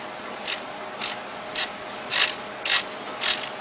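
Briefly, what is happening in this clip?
Small servo motors turning a camera, whirring in short, irregular bursts of gear noise as they make quick corrections, over a faint steady hum.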